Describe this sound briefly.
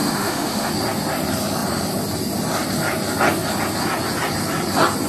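Small handheld torch flame hissing steadily as it is played over wet acrylic paint to bring up small cells.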